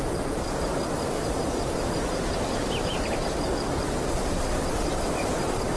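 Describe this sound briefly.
Steady wind over an open field of green crops.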